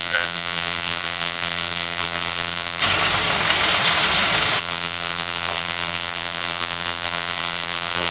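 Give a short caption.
Food frying in a pan with a steady sizzle, and a few light clicks of a utensil against the pan.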